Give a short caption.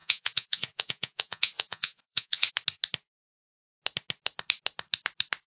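Plastic LEGO-style building pieces being handled and snapped together: several runs of rapid, even clicks and a few single sharper snaps, with dead quiet between them.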